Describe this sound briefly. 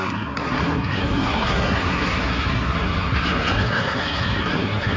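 A car doing donuts.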